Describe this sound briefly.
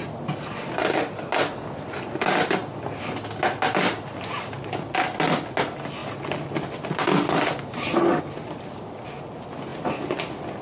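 Irregular crackles and clicks as hands work over a fiberglass-and-epoxy-wrapped rocket body tube.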